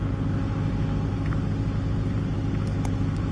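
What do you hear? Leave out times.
A steady mechanical hum made of several held low tones, running evenly throughout.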